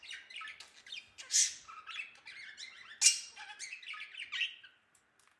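Budgerigar chattering in a quick run of chirps with loud, sharp squawks, stopping about five seconds in; a few faint clicks follow.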